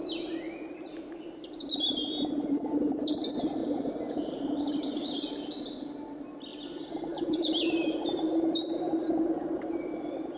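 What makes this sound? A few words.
songbird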